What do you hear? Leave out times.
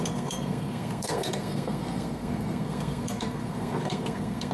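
Light, irregular metal clicks and taps as a bearing puller's jaws and screw are fitted and adjusted on the rotor shaft of a 3 HP table-saw motor, over a faint steady hum.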